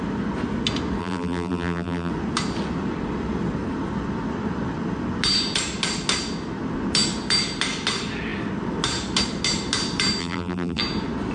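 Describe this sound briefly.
Hand hammer striking steel, each blow ringing. A couple of single blows come first.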